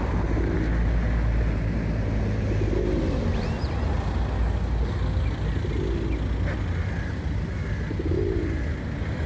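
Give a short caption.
Male feral rock pigeons cooing.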